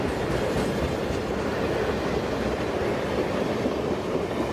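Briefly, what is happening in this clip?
Hopper wagons of a freight train rolling past on steel rails, their wheels running steadily on the track.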